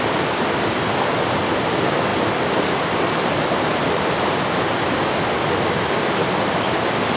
stream, Bridge
Zoom H2n MS +XY